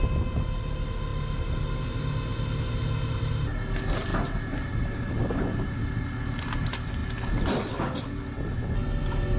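A wood splitter forcing apart a thick log. The wood cracks and splinters in several sharp bursts from about three seconds in, over the steady hum of the machine.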